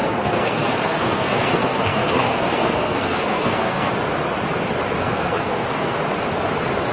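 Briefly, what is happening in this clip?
Fast-flowing stream rushing over rocks in white-water rapids, a steady, even rush of water.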